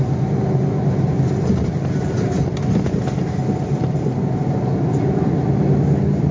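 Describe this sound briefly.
Route bus engine running steadily with road noise while the bus drives, heard from inside the passenger cabin.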